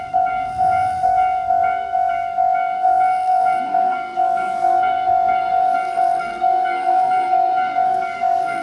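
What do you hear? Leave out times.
Level crossing warning bell ringing in quick, even strokes.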